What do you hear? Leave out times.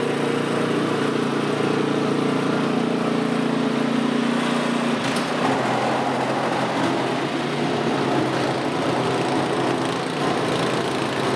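Poulan Pro PP521ES single-stage snowblower's 136cc four-stroke engine running steadily under load while its auger throws snow, the engine note shifting a few times along the way.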